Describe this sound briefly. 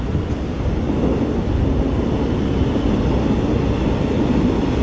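Steady rush of a shallow river riffle flowing over rocks, with wind buffeting the microphone.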